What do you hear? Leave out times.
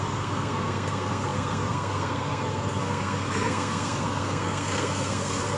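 Borewell drilling rig running steadily, with a strong low hum and a dense rushing noise.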